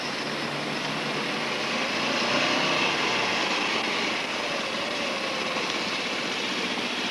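A motor vehicle engine running steadily close by, coming in abruptly at the start.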